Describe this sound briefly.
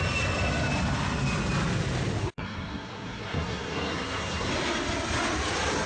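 Jet airliner on final approach passing low overhead.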